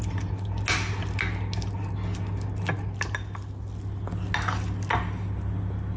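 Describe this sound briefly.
Wooden spoon stirring and pulling apart boiled chicken and vegetables in a ceramic bowl: soft scraping with several sharp knocks of the spoon against the bowl, over a steady low hum.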